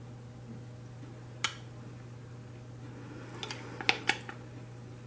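Metal spoon clinking against the inside of a glass measuring cup while scooping thick melted candy melts out of it, a few short sharp clinks with a quick cluster about three to four seconds in.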